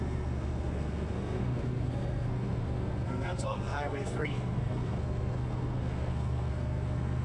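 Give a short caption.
Semi truck's diesel engine running steadily at highway cruising speed, heard from inside the cab as an even low drone.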